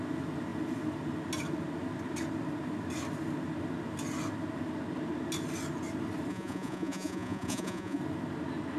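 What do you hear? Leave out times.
Utensils scraping and clicking against a wok while rice vermicelli is stir-fried, in short irregular strokes over a steady low roar.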